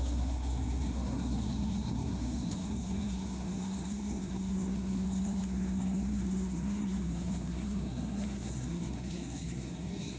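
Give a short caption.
A boat's engine running steadily at one speed.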